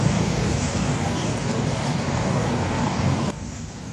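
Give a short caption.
Birds chirping in quick short calls over a steady low engine hum from traffic.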